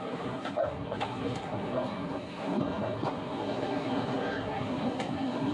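Railway coach running along the track, heard from inside at an open window: a steady rumble of wheels on rail, with two pairs of sharp clacks from wheels crossing rail joints, about half a second in and two and a half seconds in.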